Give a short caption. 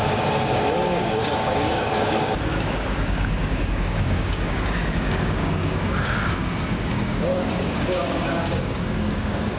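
Steady background noise of motor vehicles running.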